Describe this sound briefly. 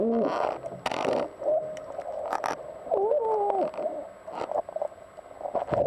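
Underwater sound of a scuba diver's breathing.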